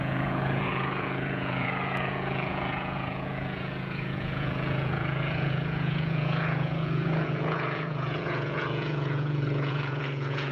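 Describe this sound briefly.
Supermarine Spitfire's V12 piston engine running as the fighter flies low past.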